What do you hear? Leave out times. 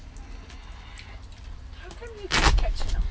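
Golden retriever scrambling in wet slush and on the shelter floor beside an ice-fishing hole.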